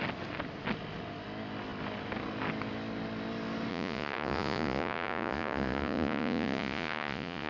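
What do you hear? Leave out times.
Dirt bike engine running under way on a dirt track, its pitch changing as the rider works the throttle, with wind on the microphone and a few sharp knocks.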